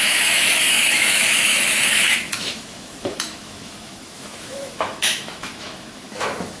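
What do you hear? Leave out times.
Compressed air hissing out of a powder-coating gun in three bursts as powder is sprayed.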